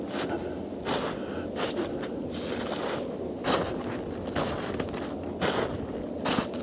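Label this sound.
footsteps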